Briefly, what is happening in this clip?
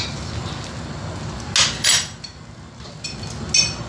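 Metal spatula and spoon clinking and knocking against a stainless steel frying pan and a glass oil jar as chapatis are turned and oiled. The sharp, ringing clinks come in small groups of two or three through the first two-thirds.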